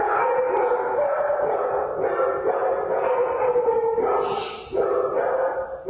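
Shelter dogs in their kennels barking and howling together in a loud, near-continuous din, with brief dips about five and six seconds in.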